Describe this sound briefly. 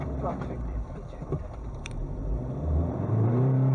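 A car engine pulling away on a rough dirt track.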